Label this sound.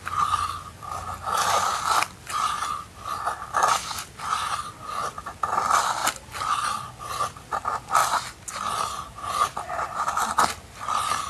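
crunching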